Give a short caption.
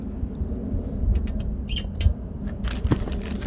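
Handling noise from a handbag being lifted and moved among its packaging: a few scattered light knocks and rustles over a steady low rumble.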